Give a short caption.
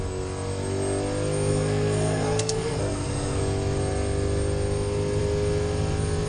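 Ram pickup's Hemi V8 at full throttle on a drag run, heard from inside the cab.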